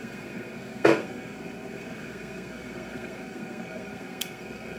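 Steady hum of a running kitchen appliance, with a few faint steady whining tones over it. A single sharp knock about a second in, and a faint click near the end.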